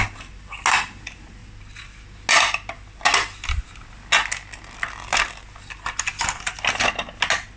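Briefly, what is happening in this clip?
Plastic Lego Duplo bricks and truck parts handled and pressed together: irregular clicks and clatters of hard plastic.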